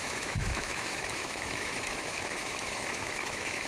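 Shallow mountain stream running over rocks, a steady rushing hiss, with a brief low thump about half a second in.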